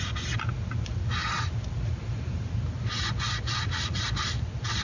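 Baby wipe rubbed over glossy poster board to wipe off wet glue, in quick faint rubbing strokes. There are two runs of strokes with a short pause between them.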